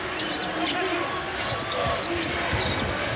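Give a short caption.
Basketball dribbled on a hardwood court over steady arena crowd noise.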